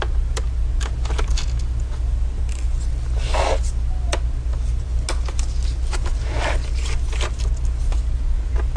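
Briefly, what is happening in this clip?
Phillips screwdriver working screws out of a laptop's plastic back cover: scattered small clicks and taps, with a few brief scrapes, over a steady low hum.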